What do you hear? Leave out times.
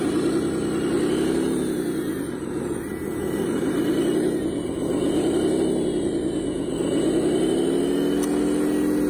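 Motors of a 1:8 scale hydraulic RC wheel loader running.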